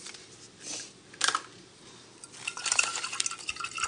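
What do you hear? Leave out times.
A small jar of gold acrylic paint being handled and its lid twisted shut.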